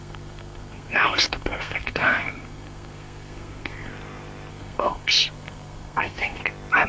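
A man whispering close to the ears of a 1974 AKG D99c binaural dummy-head microphone, ASMR-style, with small mouth clicks, in three short whispered phrases with pauses between. He moves around the head from one ear to the other, so the whisper shifts from side to side.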